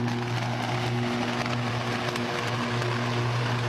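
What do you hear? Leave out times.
Electrical short circuit arcing: a loud, steady electrical buzz with dense crackling on top.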